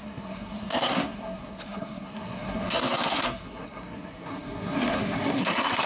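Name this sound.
hydraulic breaker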